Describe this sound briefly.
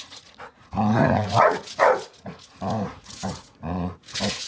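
Yellow Labrador barking in a quick, uneven series of short barks, with a couple of breathy huffs in between: fearful barking at a piggy bank it is scared of.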